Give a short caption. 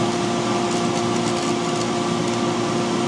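Bandsaw running with a steady hum while its blade cuts through a wooden board.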